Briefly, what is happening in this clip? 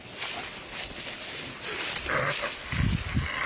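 Leopard and spotted hyena fighting over a warthog they have pulled down: a few short, rough animal calls.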